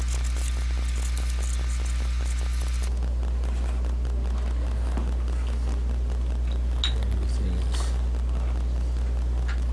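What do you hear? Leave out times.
Leather edge beveler scraping along the edge of a leather pouch.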